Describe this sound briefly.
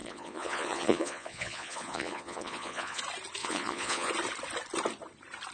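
Water sloshing and splashing in a basin as a plastic toy is dunked and swished about by hand, with water trickling and dripping off it as it is lifted.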